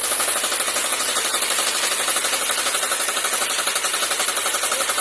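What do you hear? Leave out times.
Yanmar diesel engine running steadily while driving a 3 kVA generator, with a fast, even knocking beat.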